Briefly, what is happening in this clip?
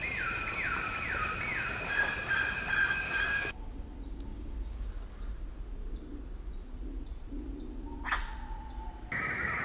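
Outdoor birdsong ambience: assorted birds chirping and calling, including a quick falling series of notes, over a soft hiss. A steady high-pitched tone runs through some stretches, and the background changes abruptly several times as the audio is spliced.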